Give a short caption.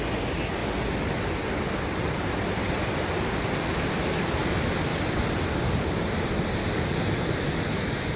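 Ocean surf.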